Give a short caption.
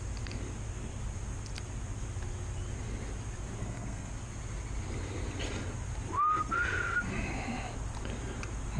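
Small parts of a Daiwa fishing reel clicking faintly as it is reassembled with a screwdriver.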